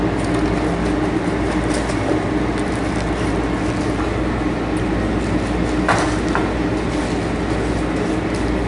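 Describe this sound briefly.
A steady low hum under soft rustling and handling of plastic wrap and cardboard packaging.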